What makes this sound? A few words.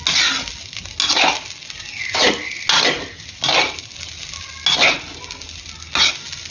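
wok spatula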